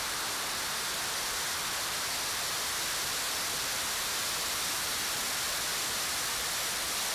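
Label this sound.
ducted fan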